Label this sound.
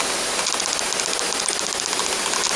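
clicking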